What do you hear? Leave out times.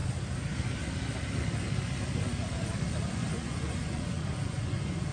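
Steady low outdoor rumble with no distinct events.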